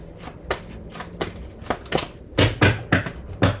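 A hand handling a deck of tarot cards: a string of light, sharp clicks and snaps, sparse at first, then louder and closer together in the second half.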